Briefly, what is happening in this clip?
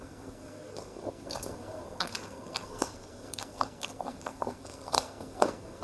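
Close-miked chewing of a mouthful of rice and fish curry.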